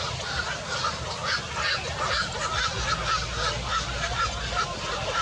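Black-crowned night heron calls at the nest: a run of short, repeated notes, about three a second, starting about a second in and fading near the end.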